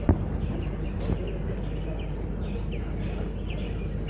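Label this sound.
birds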